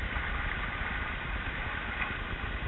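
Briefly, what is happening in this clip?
Water rushing and splashing along a Cross 18 trimaran's hulls under sail, with wind rumbling on the microphone and a faint steady hum underneath.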